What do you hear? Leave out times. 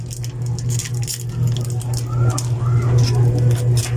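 Mung beans sizzling in oil in a pan on a gas burner, with rapid, irregular crackles and pops over a steady low hum.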